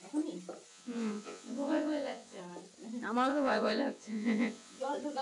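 A woman talking in Bengali, speaking in short phrases with brief pauses.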